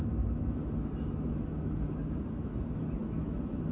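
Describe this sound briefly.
Steady low rumble inside the cabin of a Boeing 737-700 taxiing in after landing: engine noise at idle mixed with the airframe rolling on the taxiway.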